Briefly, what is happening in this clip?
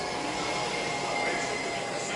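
Steady mechanical running of label-printing machinery under the chatter of a crowd.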